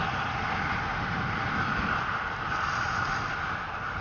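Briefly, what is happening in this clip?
Inline speed skate wheels rolling on an asphalt path, with wind rushing over the microphone. The sound grows gradually quieter as the skater slows.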